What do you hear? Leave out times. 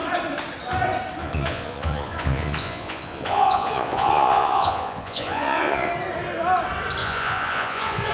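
Basketball game sounds in a gym: a ball bouncing on the hardwood floor during play, over the talking and shouting of spectators in the stands.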